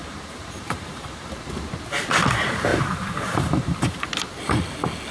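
A run of sharp clicks and light knocks, the loudest a short scraping clatter about two seconds in, followed by scattered ticks.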